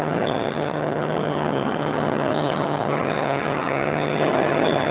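Sports hall ambience during table tennis play: a steady background wash with scattered light clicks of table tennis balls from other tables and a few short high chirps.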